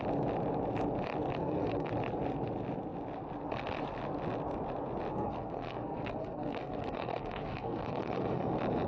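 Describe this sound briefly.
Wind rushing over an action camera's microphone on a moving road bike, mixed with tyre and road noise and frequent clicks and knocks from bumps.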